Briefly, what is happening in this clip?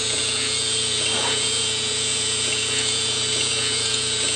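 Open-top 1997 Fujitsu 2.4 GB hard drive spinning with a steady whir and hiss, with a few sharp clicks scattered through it. Its platters are deeply gouged and the drive can no longer be read.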